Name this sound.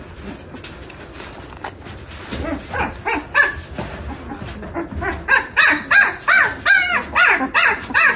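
puppy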